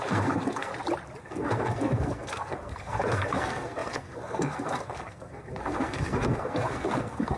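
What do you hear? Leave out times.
Sea water lapping and slapping against the hull of a small outrigger boat in uneven surges, with occasional knocks on the boat.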